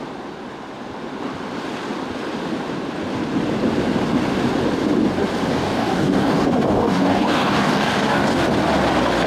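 Water rushing and splashing around the wheels of a Land Rover Freelander 2 SUV as it fords a shallow stream, growing louder as it comes close and loudest in the second half, with the low sound of its engine underneath.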